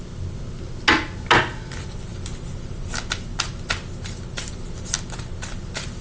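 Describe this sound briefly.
A deck of tarot cards being handled and shuffled.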